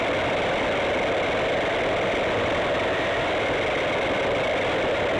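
Loud, steady rumble and rattle of a radio-controlled camera car driving over bumpy asphalt, picked up by the camera mounted on its own chassis, with a steady whine running through it.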